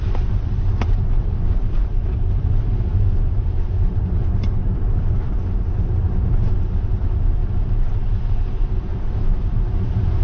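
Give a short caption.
Steady low road and tyre rumble inside the cabin of a Tesla electric car driving on wet pavement, with no engine note.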